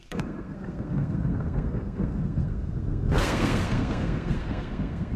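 Thunder rumbling, with a sudden louder crash about three and a half seconds in that dies away slowly.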